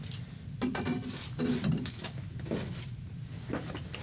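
Small Glock pistol parts clinking inside a glass beaker as it is handled and set down into a stainless-steel ultrasonic cleaner. The sound is a series of sharp clinks and knocks of glass and metal.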